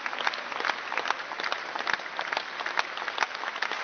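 Audience applauding in a concert hall: many hands clapping steadily, with a few sharp close claps standing out.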